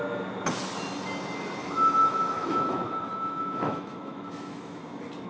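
Interior running noise of a Fukuoka City Subway 1000N series car. A steady whine stops about half a second in and is followed by a sharp click. A single high tone then sounds from about two seconds in to past four seconds, with a couple of knocks along the way, and the running noise gets quieter near the end.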